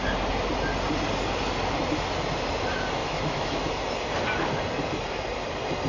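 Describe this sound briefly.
Freight train of container wagons, hauled by an EH500 electric locomotive, rolling past with a dense steady rumble of wheels on rail and a few faint clacks. It slowly fades as the train draws away.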